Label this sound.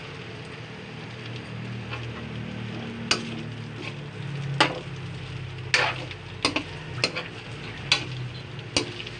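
stir-frying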